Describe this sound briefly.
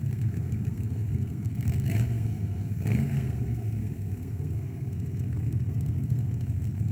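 Dirt-track stock cars racing, their engines running loud and steady under throttle as the pack circles the track.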